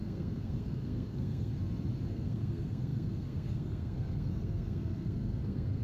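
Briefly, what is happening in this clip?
Steady low roar of a jet airliner heard from inside the passenger cabin during the descent to land: engine and airflow noise.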